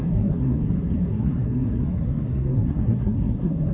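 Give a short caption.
Steady low rumble inside an Airbus A350 cabin while the jet taxis, with the engines at taxi thrust and the cabin air running.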